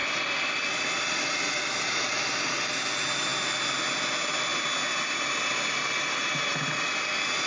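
Electric hand mixer running, its twin beaters whisking cake batter in a glass bowl: a steady motor whine that cuts off suddenly near the end.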